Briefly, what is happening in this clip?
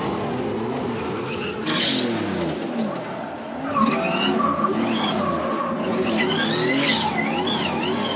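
Car engine revving up and down again and again while the car drifts, with tyres squealing and skidding.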